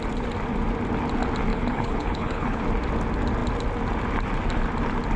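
Rigid Salsa Fargo bicycle rolling along a dirt and gravel road: a steady rumble of the tyres on the gravel, mixed with wind noise, a faint hum and light ticking.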